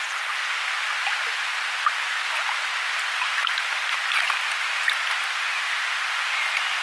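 Beaver climbing out of the pond onto the muddy bank: a few small drips and ticks, faint over a steady hiss.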